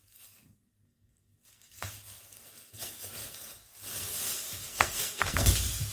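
Clear plastic packing bag rustling and crinkling as it is pulled off a plastic dish-drying rack, with a few clicks and a low knock from the rack's plastic frame. It is nearly silent about half a second in, then grows louder, loudest near the end.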